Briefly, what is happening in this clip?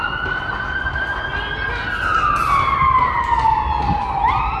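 Emergency vehicle siren on a slow wail: each cycle jumps up quickly.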